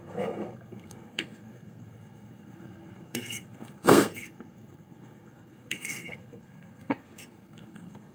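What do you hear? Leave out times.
Close-up eating sounds of soft, soupy instant noodles: wet chewing, with a metal spoon and fork clinking and scraping on the plate now and then.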